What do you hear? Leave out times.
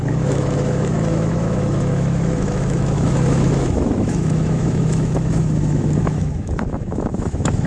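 TVS NTorq 125 scooter's single-cylinder engine running as the scooter pulls away from a standstill and rides slowly along a rough lane, the engine note rising and falling slightly with the throttle.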